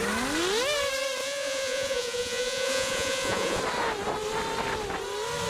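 Racing quadcopter's four Multistar 2204 2300KV brushless motors with Gemfan 5040 propellers whining as they spool up for takeoff. The pitch rises steeply in the first second, then holds with small wobbles as it flies, over low rumbling wind noise.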